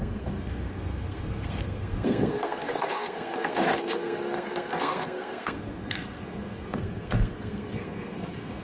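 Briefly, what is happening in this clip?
Plastic pipe fittings handled against a plastic kayak hull: scattered clicks, knocks and scrapes.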